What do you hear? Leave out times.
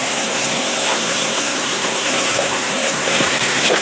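Hail coming down with rain.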